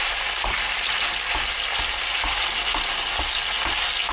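Ground meat sizzling in hot sunflower oil in a nonstick frying pan, a steady hiss, with short taps and scrapes about twice a second as a plastic spatula breaks up the raw mince against the pan.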